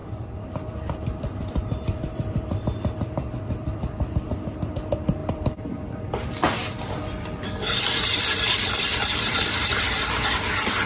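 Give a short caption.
A wire whisk scraping round a stainless steel bowl, mixing sifted flour and cornstarch into a cheesecake batter.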